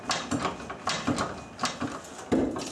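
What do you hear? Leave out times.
Floor jack and jack stands being worked under a car: a run of uneven metallic clicks and clanks, like a ratchet.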